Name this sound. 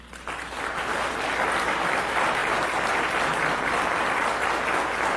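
crowd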